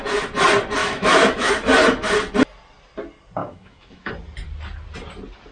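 Hand wood saw cutting through plastic (PVC) pipe in quick, even strokes, about four a second, stopping suddenly about two and a half seconds in. A few light knocks and taps follow.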